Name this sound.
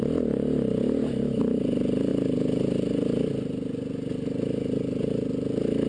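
motorcycle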